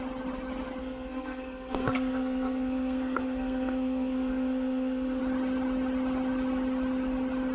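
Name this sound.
hum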